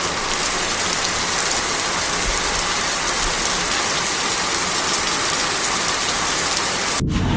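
Steady rain, an even hiss with fine drop ticks. About seven seconds in, it cuts off abruptly to a louder low rumble.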